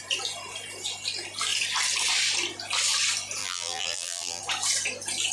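Water splashing and sloshing in a hand net packed with small yellow parrot cichlids, the fish thrashing at the surface. The splashes come irregularly and are loudest about one and a half and two and a half seconds in.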